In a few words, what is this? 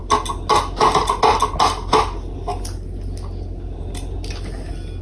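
clicks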